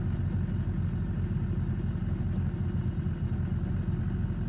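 Boat's outboard motor idling at trolling speed, a steady low rumble.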